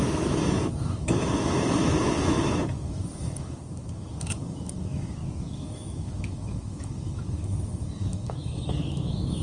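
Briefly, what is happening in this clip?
Clinks and scrapes of metal camp cookware as bannock batter is stirred and spooned into a frying pan over a wood fire, with a rough scraping stretch early on and scattered sharp clicks.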